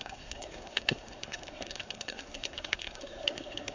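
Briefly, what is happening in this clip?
Underwater sound as picked up by a camera below the surface: a steady wash of water with a dense, irregular crackle of sharp clicks and a wavering hum underneath.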